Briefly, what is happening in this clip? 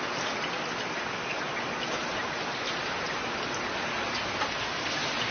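Heavy rain falling steadily: a dense, even hiss of rain with scattered sharper drop ticks.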